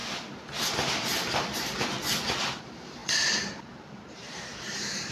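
Manual air pump forcing air through its nozzle into the valve of an inflatable paddling-pool ring: a run of rushing air bursts. About three seconds in comes one sharp knock, the loudest sound.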